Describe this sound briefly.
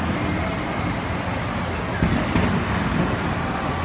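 Fireworks shells bursting in the distance.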